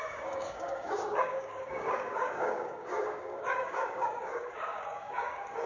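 A large group of dogs barking and yipping over one another without a break.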